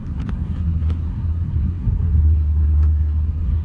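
Low, steady outdoor rumble that swells a little in the middle, with a few faint clicks.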